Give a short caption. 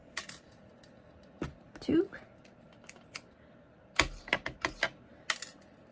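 Clear acrylic stamp block with a photopolymer stamp clicking and knocking as it is inked on an ink pad, set down and pressed onto cardstock: scattered light clacks.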